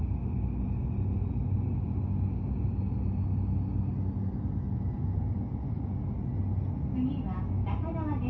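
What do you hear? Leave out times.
Inside a JR Yamanote Line electric train in motion.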